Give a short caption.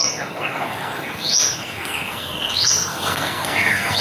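A bird calling over and over, faintly.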